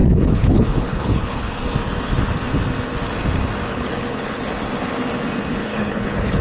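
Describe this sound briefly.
Norwood Lumberlite ML26 portable bandsaw mill running under load, its blade sawing lengthwise through an ash log.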